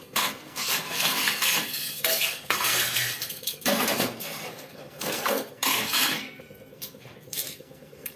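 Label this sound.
kitchen utensils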